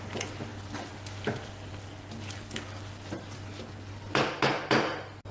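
Wooden spoon stirring thick, cheesy risotto in a saucepan, with soft scraping and small clicks. About four seconds in come three sharp knocks in quick succession, the spoon striking the pot.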